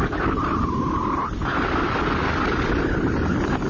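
Wind buffeting the microphone over the open sea, a heavy steady rumble, with a steady mid-pitched hum beneath it that shifts higher about one and a half seconds in.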